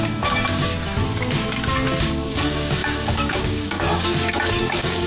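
Sliced garlic sizzling in hot oil in a frying pan, stirred with a wooden spatula.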